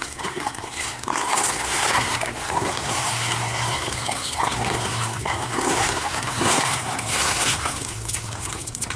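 Water splashing and trickling as a wet cast net is gathered up and lifted out of shallow pond water, water streaming back off the mesh, with splashes of feet wading through the shallows.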